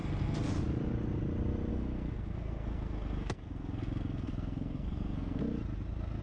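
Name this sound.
dirt bike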